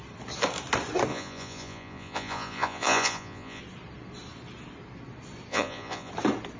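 Handling noise from a tiered cardboard art set box: a few scattered taps, clicks and knocks as its tiers are swung shut and small items are set down on a wooden table, the loudest knock about two and a half seconds in.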